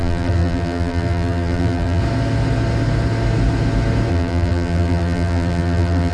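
Piaggio Ape 50's small two-stroke single-cylinder engine running steadily at cruising speed, heard loud from inside the cab as a constant low drone with road noise.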